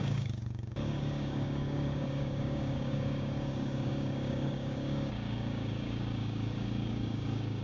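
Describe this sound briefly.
Quad (ATV) engine running under way while riding.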